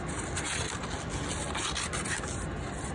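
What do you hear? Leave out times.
Small craft scissors cutting paper along a drawn outline: a few short, separate snips with the soft rustle of the paper being turned.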